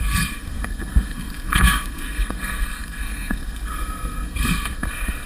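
Mountain bike rolling fast along a leaf-covered dirt singletrack: steady tyre and rattle noise, with one sharp loud knock about one and a half seconds in.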